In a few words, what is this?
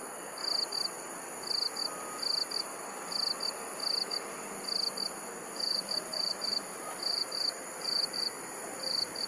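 cricket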